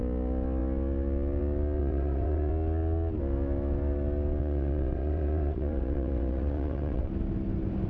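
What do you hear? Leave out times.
Yamaha R25's parallel-twin engine through an aftermarket 3Tech Racing Evolution exhaust, heard from the rider's seat while riding.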